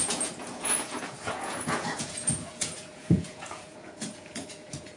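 Shiba inu and bull mastiff play-fighting over a chew ball: busy scuffling with short dog noises, busiest in the first two seconds, and one low thump about three seconds in.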